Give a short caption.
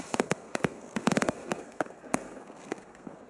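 Fireworks going off overhead: a dense, irregular barrage of sharp bangs and crackles, the reports overlapping with no break.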